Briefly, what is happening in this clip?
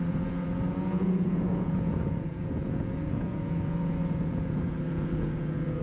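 Engine of a moving vehicle running steadily under way, its pitch rising and falling gently with the throttle, over a steady rush of wind and road noise.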